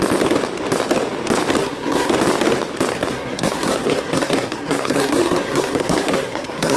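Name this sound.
firework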